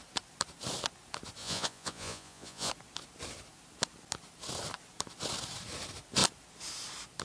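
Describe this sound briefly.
Fine-tipped pen writing Chinese characters on paper: quiet, short scratchy strokes with sharp taps where the tip meets the paper.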